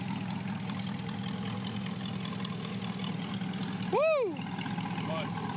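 2020 C8 Corvette's 6.2-litre V8, fitted with sport cats and a Soul Performance cat-back exhaust, idling steadily. A brief rising-and-falling whoop cuts in about four seconds in.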